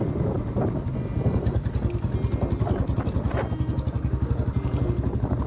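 A motorcycle engine running steadily, with rapid even firing pulses.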